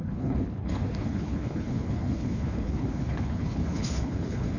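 Cabin noise of an Airbus A320 on approach: a steady, loud low rumble of the engines and the air rushing past the fuselage, heard from inside at a window seat over the wing. A higher hiss joins about a second in, with a brief louder hiss near the end.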